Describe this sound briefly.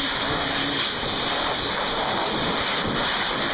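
Handheld hairdryer running steadily: a continuous rush of blown air with a faint low motor hum, blowing close to the microphone.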